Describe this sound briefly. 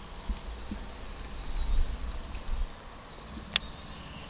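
Birds chirping over a steady low rumble.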